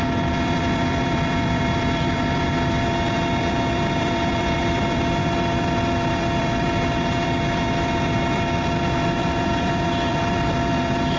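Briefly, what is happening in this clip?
Mil Mi-171 helicopter running steadily: several constant high whining tones over a dense low rumble.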